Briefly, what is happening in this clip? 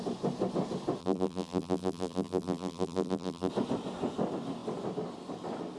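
A Kitson-built steam tank locomotive working past with a steady rhythm of exhaust beats.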